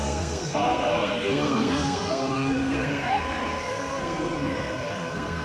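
Small electric motors of antweight combat robots whining and buzzing, the pitch sliding up and down as the robots drive and shove against each other.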